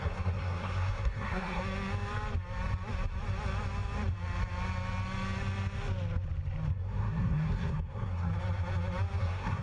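Gilera racing kart engine heard onboard at full race pace, its pitch climbing out of each corner and falling back each time the throttle is lifted, several times over, about every two seconds.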